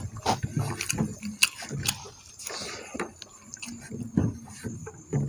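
Close-up eating sounds of people eating dal and rice with their fingers: chewing and irregular wet mouth clicks and smacks.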